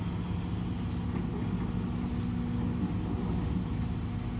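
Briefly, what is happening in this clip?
Hidromek HMK230 crawler excavator working.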